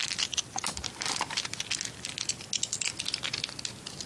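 Handling noise from a phone being carried: irregular rustling and many small clicks as a hand and clothing brush against the microphone.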